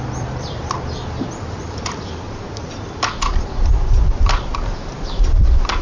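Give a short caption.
Umarex NXG multi-pump air rifle being fired with BBs and pumped between shots.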